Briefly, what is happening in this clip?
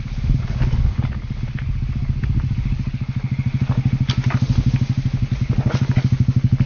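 Wind rumbling on a helmet-mounted camera's microphone during a downhill mountain-bike descent, with frequent knocks and rattles from the bike jolting over the rough singletrack.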